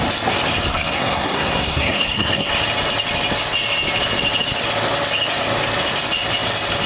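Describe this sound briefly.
Univerco carrot harvester with its crowning system running through a carrot row at about 5 miles an hour: a steady, loud mechanical clatter and rumble, with a high whine that comes and goes.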